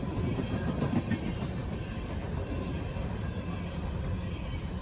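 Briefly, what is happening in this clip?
CSX freight train's open-top coal cars rolling past close by: a steady heavy rumble of steel wheels on rail.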